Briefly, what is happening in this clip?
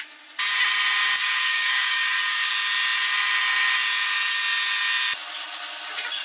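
Pencil scratching on wood.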